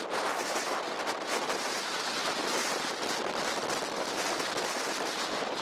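Strong wind blowing across the microphone: a loud, steady rush with small gusts.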